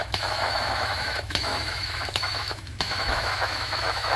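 Powder coating gun spraying powder with a steady hiss of air, over a faint steady high whine and a low hum. The hiss cuts out briefly three times.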